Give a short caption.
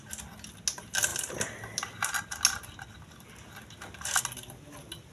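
Scattered light metallic clicks and rattles of a motorcycle cam chain and small engine parts being handled by hand inside the opened side of a Honda Supra engine, around the oil pump gear.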